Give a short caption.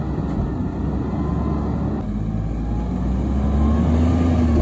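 Autocar ACX refuse truck with a McNeilus Meridian front-loader body working a recycling route. The engine runs hard to drive the hydraulics, with a steady whine that rises and falls as the arms lift and lower the container.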